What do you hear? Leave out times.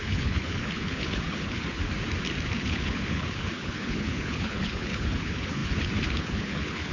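Backpacking canister stove burner running steadily under a pot of cooking noodles, an even hiss with a few faint ticks.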